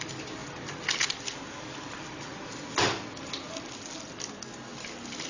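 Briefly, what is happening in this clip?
Soft, sticky bun dough being kneaded by hand on a stone worktop as oil is worked into it: wet squelching and slapping.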